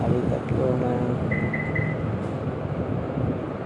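Indistinct background voices over a steady background noise, with a short high beep in three quick pulses about one and a half seconds in.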